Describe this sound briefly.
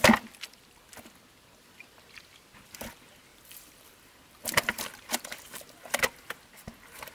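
Water sloshing and dripping in irregular splashes as something is worked in shallow water.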